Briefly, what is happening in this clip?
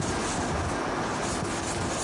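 Chalk writing on a blackboard: faint scratches and taps over a steady hum of room noise.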